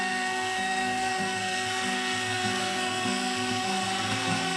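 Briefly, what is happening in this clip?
Cordless drill driving a screw into a wooden board.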